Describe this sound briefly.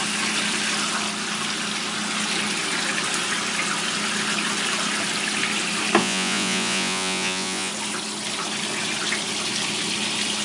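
Tap water running steadily into a sink, over a steady low hum.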